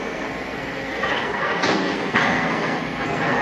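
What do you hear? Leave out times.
Sumitomo SH250 long-reach demolition excavator running and working its arm, a steady mechanical rumble with a few sharp knocks and clatters of rubble.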